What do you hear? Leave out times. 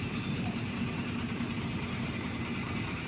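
A vehicle engine idling steadily amid continuous road traffic noise.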